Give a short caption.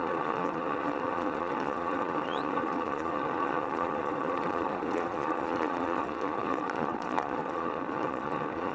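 Steady rush of wind and road noise from riding a road bicycle at speed in a group of cyclists, heard as wind on the bike-mounted camera's microphone.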